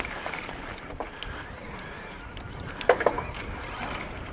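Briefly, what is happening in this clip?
Electric mountain bike rolling fast downhill on a dirt and leaf-litter trail: continuous tyre noise with small knocks and clicks from the bike.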